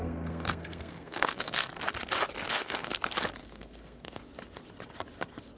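Trading cards and their foil pack wrapper handled by hand: a dense crinkling with many small clicks about a second in, lasting about two seconds, then scattered light clicks as the cards are flipped.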